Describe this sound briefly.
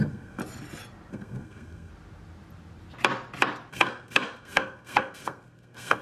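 Kitchen knife cutting on a wooden cutting board. First come scattered strokes as a roll of food is sliced into rounds.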